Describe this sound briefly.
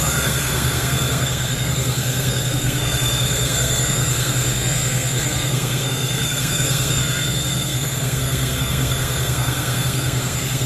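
Syma S39H XL toy RC helicopter in flight: a steady rotor hum under a high electric-motor whine that wavers in pitch as it manoeuvres.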